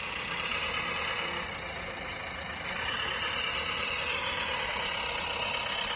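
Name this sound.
RC truck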